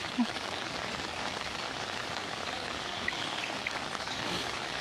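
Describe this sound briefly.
Steady heavy rain falling on stone paving and garden, a constant even hiss.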